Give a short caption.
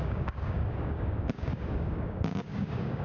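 Daytime fireworks shells bursting overhead into many small reports: a continuous barrage of loud bangs and crackling.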